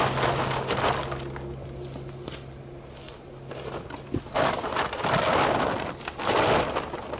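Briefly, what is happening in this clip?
A plastic tarp being handled, shaken out and spread over a log shelter frame, crinkling and rustling in four loud bursts. A run of light clicks comes before the first burst.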